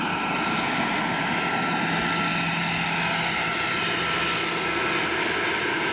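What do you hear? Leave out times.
Jakadofsky Pro 6000 model gas turbine of a large radio-controlled Aérospatiale Gazelle scale helicopter running in flight, a steady turbine whine with rotor noise.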